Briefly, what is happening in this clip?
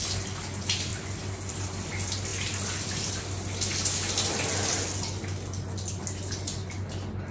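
Shower water splashing and dripping onto soaked clothing and the shower tray, over a steady low hum.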